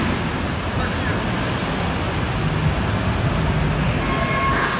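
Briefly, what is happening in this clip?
Steady hall noise at an indoor car show: a low rumble under indistinct crowd voices.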